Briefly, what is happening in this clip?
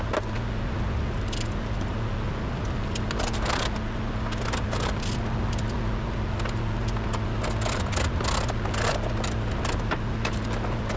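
Scattered clicks, clinks and short metallic rattles of hand tools and parts being handled while a motorcycle is reassembled, over a steady low hum.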